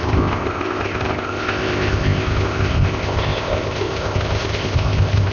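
Tractor engine running steadily with a low rumble.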